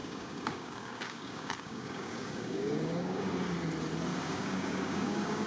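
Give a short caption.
UAZ 469 engine revving under load while the jeep is stuck in deep snow and being pushed free. The revs sag.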